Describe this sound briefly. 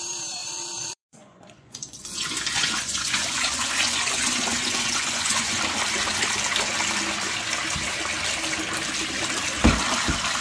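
Portable carpet extractor running with a steady motor whine.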